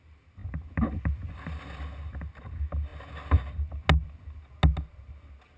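Paddle knocking and clicking against the plastic hull of a Jackson Dynamic Duo tandem whitewater kayak, heard close up from the bow: about ten sharp knocks at irregular spacing, each with a low thud.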